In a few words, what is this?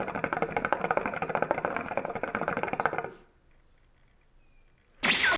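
hookah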